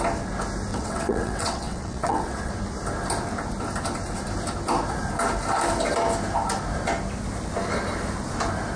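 Small scattered metallic clicks and taps as a screwdriver loosens the clamp screw and frees the throttle lever from the mower's handlebar, with a quick run of sharper clicks a little past the middle.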